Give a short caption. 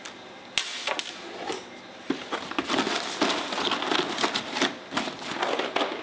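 Pepernoten, small hard spiced cookies, sliding and rattling off metal baking trays into a cardboard box, in repeated bursts of clattering and scraping with sharp clicks as the trays are handled.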